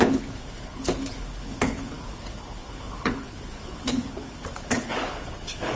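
Irregular clicks and light knocks, about eight or nine of them, as a roll of laminating film is worked onto the hot laminating machine's unwind shaft and the end chuck is twisted into its core.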